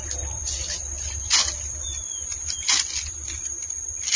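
Steady high-pitched insect drone, with four short sharp knocks spaced about a second and a half apart; the second knock is the loudest.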